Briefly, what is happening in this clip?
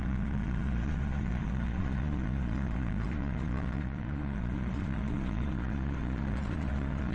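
Kioti CK3510 SE tractor's three-cylinder diesel engine running steadily under load while driving a PTO-powered rotary tiller through the ground.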